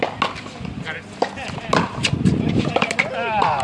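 Pickleball rally: sharp pocks of paddles striking the hard plastic ball, a string of about seven hits at irregular spacing, with voices faint near the end.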